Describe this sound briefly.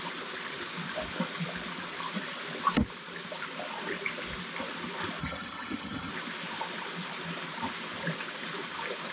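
Steady wash of running water, with six sharp knocks or cracks standing out above it.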